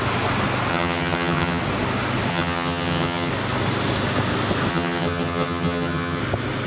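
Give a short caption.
Honda CB500X parallel-twin engine running steadily under way, with wind rushing over the rider's microphone.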